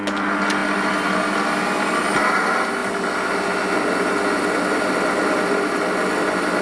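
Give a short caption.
Warco WM180 metal lathe running, its chuck spinning while the turning tool cuts a small shaft down to 6 mm. The motor and gearing whine steadily.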